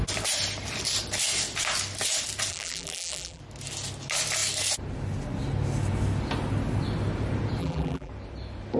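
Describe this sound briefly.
Pepper mill grinding over food: a run of sharp, irregular crunching clicks that stops abruptly.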